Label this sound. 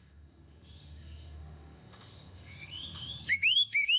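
thrush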